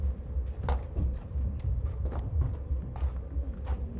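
Footsteps on a raised studio stage floor: a handful of irregular hard knocks as people walk across it, over a steady low hum.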